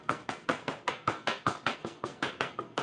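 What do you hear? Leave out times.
Small Japanese cleaver chopping raw salmon into tartare on a cutting board.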